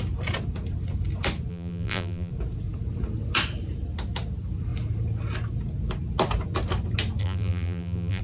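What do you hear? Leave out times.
Scattered light clicks and ticks, about half a dozen spread irregularly, from fingers handling and lifting an iPad 6's LCD panel out of its housing, over a low steady hum.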